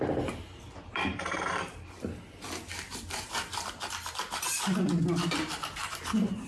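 Hand-twisted salt or pepper mill grinding over a plate: fast runs of dry ratcheting clicks in two spells, the longer one in the middle, with knife and fork scraping on a plate.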